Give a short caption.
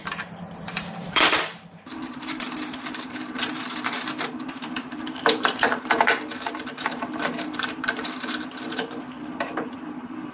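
Metal parts and hand tools clinking and knocking during assembly work, over a faint steady hum.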